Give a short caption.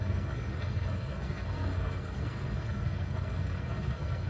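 A stainless steel pot of water boiling with japchae glass noodles in it, stirred with a wire spider strainer, over a steady low hum.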